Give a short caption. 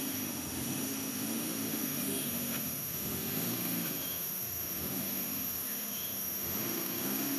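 Mitsubishi Lancer Evolution X's turbocharged four-cylinder running through a full 3-inch custom Magnaflow exhaust with an AFE intake.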